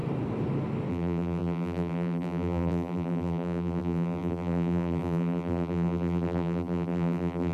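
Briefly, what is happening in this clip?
Mercedes-Benz Actros lorry cruising at motorway speed, heard from inside the cab: a steady, even diesel engine drone with tyre and road noise.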